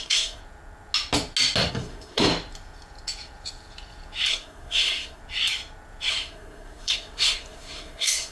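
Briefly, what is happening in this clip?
Telescoping steel drawer slides being handled, pulled apart and set down on a cutting mat: a string of sharp metallic clicks and clacks.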